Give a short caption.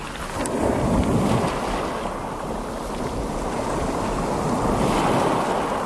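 Shallow waves washing in over a flat sandy beach: a steady rush that swells and eases, with some wind.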